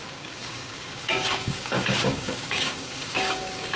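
Shrimp in garlic butter sizzling in a wok, quietly at first; from about a second in, a spatula stirs and tosses them, scraping and knocking against the wok in several quick strokes.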